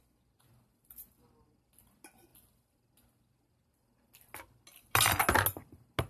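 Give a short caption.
Metal fork clinking and scraping against a dinner plate in short, scattered clicks.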